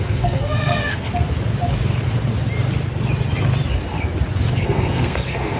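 A goat bleats once, briefly, about half a second in. Faint short pips repeat about twice a second early on, over a thin, steady high whine.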